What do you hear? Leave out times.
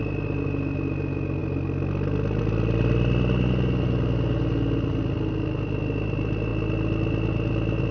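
A motor engine running, its pitch rising and falling several times.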